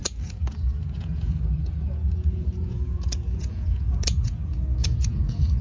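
Steel kitchen scissors snipping through whole beetles: a series of sharp, crisp snips, several in quick pairs.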